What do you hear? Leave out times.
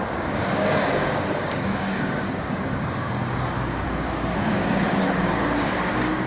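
Steady outdoor rumble of distant road traffic, with no sharp events.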